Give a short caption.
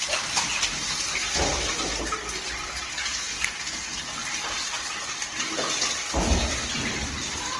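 Water running steadily, as from a tap, with a few dull knocks of things being handled.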